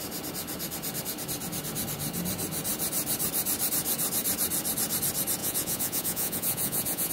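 Orange colored pencil scratching on paper as a section is shaded in with rapid, even back-and-forth strokes, about eight a second, growing a little louder partway through.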